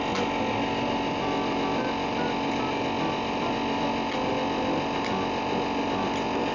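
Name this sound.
utensil clinks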